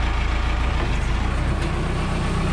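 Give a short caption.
Case 580 Super L backhoe's four-cylinder diesel engine idling steadily.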